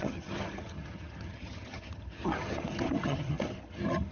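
Paper packaging crinkling and cardboard inserts rustling and scraping as they are pulled out of a cardboard box, in a few short rustles, the loudest about three seconds in.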